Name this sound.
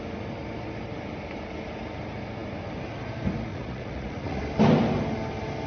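baling press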